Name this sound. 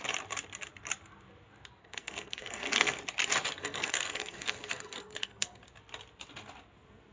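snack packet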